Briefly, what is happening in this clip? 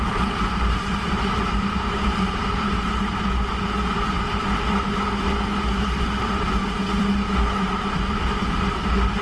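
2006 Yamaha YZF-R1's inline-four engine running at a steady speed through a Yoshimura titanium exhaust, its pitch holding constant, with wind rumbling over the bike-mounted microphone.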